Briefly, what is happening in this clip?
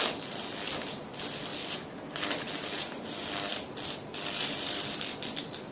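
High-voltage arc from a microwave oven transformer, at about 2000 volts, crackling and sizzling across a microwave's display circuit board, with a steady buzz underneath. The arc cuts out briefly several times and strikes again.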